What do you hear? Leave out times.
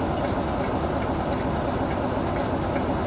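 BR Class 45 'Peak' diesel locomotive idling steadily, its Sulzer twin-bank twelve-cylinder diesel engine running at a constant low speed.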